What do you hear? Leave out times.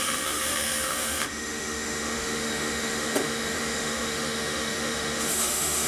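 Mini bead lathe's small electric motor running with a steady hum, spinning a poplar dowel, with stretches of scraping hiss as a hand-held tool cuts into the turning wood.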